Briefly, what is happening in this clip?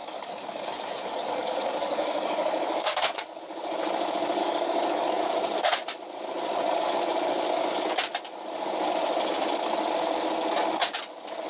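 Homemade pop can crusher running.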